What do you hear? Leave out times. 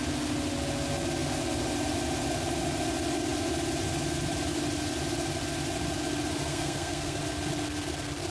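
A steady low rumbling drone with several held tones on top and a thin high whistle-like tone running through it.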